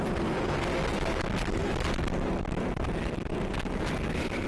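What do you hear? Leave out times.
Intamin motorbike roller coaster train running at speed, a loud, unbroken rush of wind buffeting the microphone over the rumble of the wheels on the steel track.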